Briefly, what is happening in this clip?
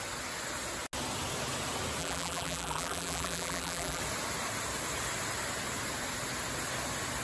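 Steady rushing of water at a water slide, with voices in the background.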